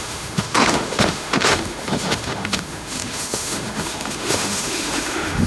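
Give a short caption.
Footsteps through grass.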